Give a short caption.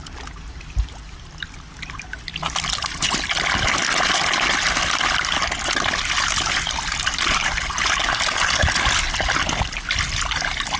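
A dense crowd of feeding catfish splashing and churning at the water's surface.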